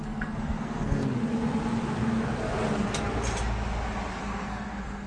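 A motor vehicle going past, its engine hum and road noise swelling and then fading away. A few light clicks come about three seconds in.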